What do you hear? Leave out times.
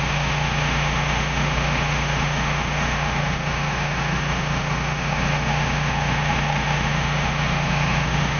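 Small single-cylinder petrol engine running steadily at constant speed, driving a rice thresher as paddy stalks are fed into its drum.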